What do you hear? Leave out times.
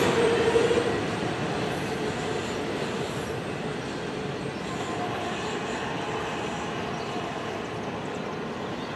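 Double-stack intermodal freight train rolling past, its steel wheels squealing in a steady tone with clicks and clacks over the rails.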